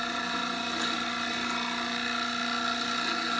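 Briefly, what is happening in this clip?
Nova Voyager DVR drill press's direct-drive motor running with a steady whine while a 1/2-inch bit drills into pine.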